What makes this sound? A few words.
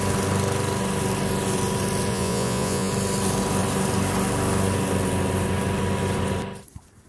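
lawn mower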